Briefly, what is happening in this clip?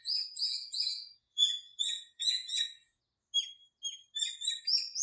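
Small songbirds chirping.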